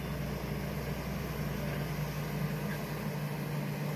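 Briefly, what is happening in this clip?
Shantui SD16E crawler bulldozer's diesel engine running steadily under load as it pushes soil.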